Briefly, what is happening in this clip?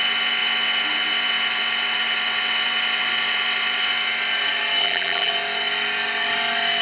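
Pump motor of a home water-pumping system running.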